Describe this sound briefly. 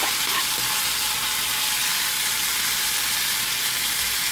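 Spicy stir-fry (duruchigi) sizzling hard on a hot pan and cast-iron sizzling platter over a gas burner, the hiss starting suddenly and slowly easing off.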